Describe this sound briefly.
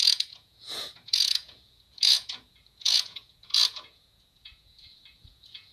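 Hand socket ratchet clicking in short runs as it is swung back between pulls, tightening the bolts that hold an aluminium adapter plate to a Cummins diesel block.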